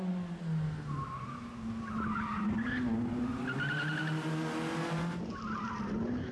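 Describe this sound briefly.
Suzuki Swift rally car's engine revving hard, its pitch climbing and dropping again and again through gear changes and corners, with tyres squealing at times.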